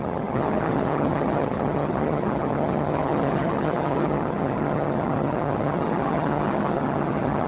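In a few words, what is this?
waterfall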